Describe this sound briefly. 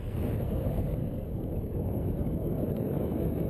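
Wind buffeting the microphone of a paraglider's pole-mounted camera in flight.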